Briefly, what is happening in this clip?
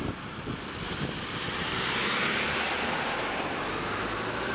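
Arriva hybrid double-decker buses driving past close by in city traffic, engine and tyre noise growing louder as they pass.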